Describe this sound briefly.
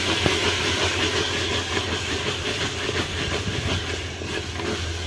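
Chicken keema and tomato masala hissing and sizzling in a hot metal pot as it is stirred.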